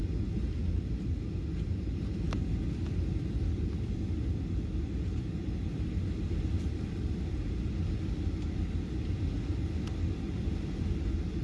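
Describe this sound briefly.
Cabin noise inside a Boeing 737-800 on descent, heard from a window seat over the wing: a steady, low, even rumble of the CFM56 engines and rushing air.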